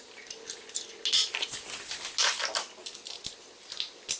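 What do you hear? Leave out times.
Oiled shimless valve buckets being picked out of a plastic parts organizer and dropped one by one into the lifter bores of a Toyota 2JZ cylinder head: irregular light metallic clicks and clinks, a few at a time, with plastic rattles from the case.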